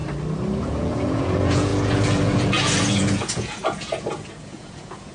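Bosch dishwasher pump motor humming up in pitch as it speeds up, then running steadily with water rushing and gurgling through it. It cuts off abruptly a little before three and a half seconds in, followed by a few faint drips and clicks.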